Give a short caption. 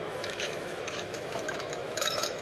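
Scattered light clinks and taps of a metal cocktail shaker and glassware being handled on a bar top.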